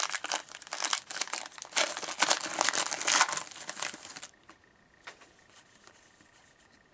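Wrapper of a 2013-14 O-Pee-Chee hockey card pack being torn open and crinkled by hand, stopping abruptly about four seconds in. A few faint clicks of the cards being handled follow.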